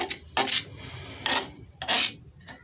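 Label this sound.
bowl scraping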